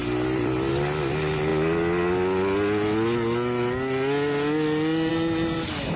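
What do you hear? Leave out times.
A Babetta moped's single-cylinder two-stroke engine, bored out to 70 cc and fed by a 19 mm Dellorto carburettor, under way and revving. It climbs in pitch in several long pulls, and each pull drops off suddenly when the throttle is shut.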